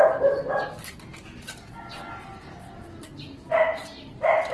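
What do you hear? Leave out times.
A dog barking.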